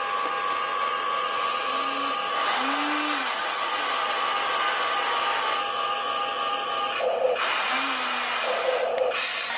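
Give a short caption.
Electric gear motors of a Huina 1593 RC excavator whining as it works its boom, arm and grapple claw.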